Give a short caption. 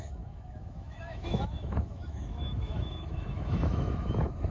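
Street traffic: motorcycle engines running with a steady low rumble, with indistinct voices of people nearby and some wind on the microphone.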